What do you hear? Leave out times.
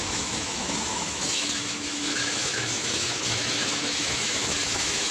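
Copper-aluminium radiator recycling machine running: a steady mechanical din with a dense rattle of crushed metal pieces moving through the crusher and the vibrating separator.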